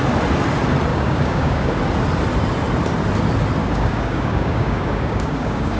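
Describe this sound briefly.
Steady city street traffic noise: a continuous hum of cars passing on the road, with a few faint ticks.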